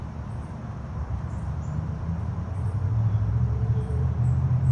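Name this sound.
bird chips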